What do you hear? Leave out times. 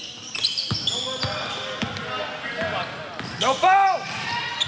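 Basketball game in a gymnasium: a ball bouncing on the court and scattered knocks from play under steady shouting and chatter from players and the crowd.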